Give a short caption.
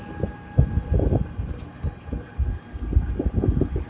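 Rattling rumble of a three-wheeled auto-rickshaw on the move, heard from its passenger seat, with bumps jolting through the frame.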